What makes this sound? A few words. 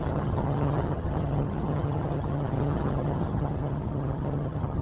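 car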